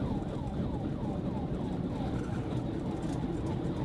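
Police car siren in a fast yelp, each sweep falling in pitch, about three a second, with the pursuing cruiser's engine and road noise underneath.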